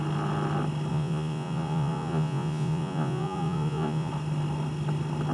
Noisy fridge
The sound of a noisy refrigerator recorded by me on a Tascam DR-05.
appliance, fridge, kitchen, noisy, refridgerator, refrigerator